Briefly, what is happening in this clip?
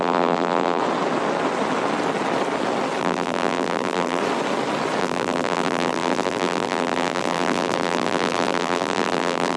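Medium-to-heavy rain falling steadily, an even, unbroken hiss.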